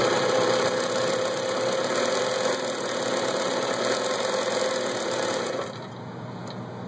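Bernina Record 830 electric sewing machine running steadily as it stitches one of its built-in patterns, stopping about five and a half seconds in. A couple of sharp clicks follow near the end.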